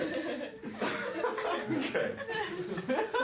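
People chuckling and laughing amid overlapping talk, with a man among them laughing.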